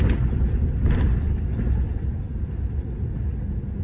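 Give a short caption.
City bus running along the road: a steady low rumble of engine and tyres.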